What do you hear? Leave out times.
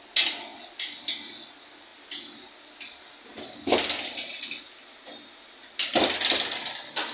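Aluminium-framed glass door and its metal handle and push bar being handled and wiped: a run of sharp, irregular clacks and knocks.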